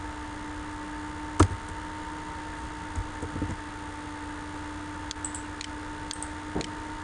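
Computer mouse clicking and ticking as the software is worked: one sharp click about one and a half seconds in, softer knocks a couple of seconds later, and a few faint ticks near the end, over a steady low electrical hum.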